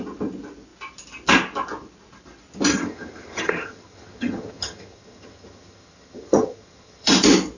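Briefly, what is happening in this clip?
Thin sheet-metal kit parts clicking and rattling as their tabs are pushed into slots and clipped in by hand: irregular sharp clicks.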